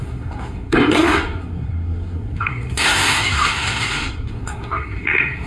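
Handling sounds at a table: a sharp clink or knock about half a second in, a longer rustle of a plastic bag around two and a half seconds in, and a few small light clinks near the end.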